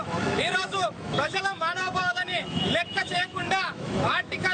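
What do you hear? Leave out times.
Only speech: a man talking loudly and continuously, addressing the camera.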